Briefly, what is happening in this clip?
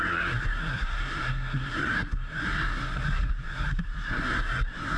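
Honda CRF 250 motocross bike's single-cylinder four-stroke engine revving hard and backing off again and again as the rider accelerates, shifts and brakes around the track. Choppy wind rush sounds under it.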